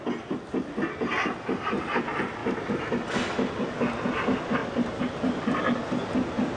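Large-scale model steam train running past, with a steady rhythmic beat of about five pulses a second and a sharp click about three seconds in.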